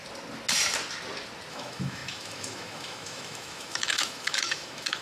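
A single sharp crack about half a second in, typical of a silenced .22 air rifle shot, then a quick run of sharp clicks a few seconds later. Near the end a steady low hum begins.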